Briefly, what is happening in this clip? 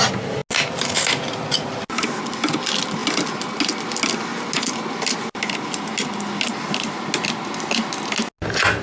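Hands handling coffee capsules and their packaging: a bamboo drawer sliding, a cardboard capsule box being opened, and aluminium capsules clicking and tapping as they are set into a wooden tray. Many short clicks and taps, a few louder, over soft rustling, broken by abrupt cuts.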